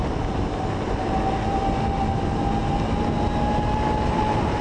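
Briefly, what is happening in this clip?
Can-Am ATV's V-twin engine running at steady cruising throttle, its pitch creeping slowly upward as it gathers speed. A dense low rumble of wind and tyres on the dirt track runs under it.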